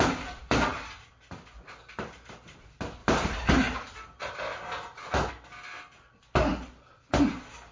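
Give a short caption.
Boxing gloves punching an Everlast heavy bag on a stand: sharp thuds in quick combinations of two or three, with short pauses between them.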